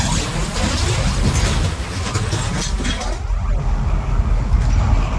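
A moving bus, its engine rumbling under loud wind buffeting a microphone held out of the window. The high hiss eases a little over halfway through.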